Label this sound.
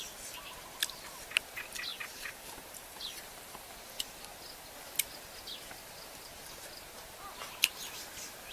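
birds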